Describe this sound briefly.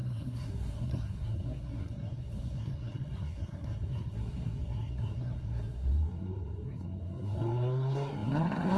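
Ford F-150 pickup's bolt-on 5.0 V8 running steadily at the drag-strip starting line.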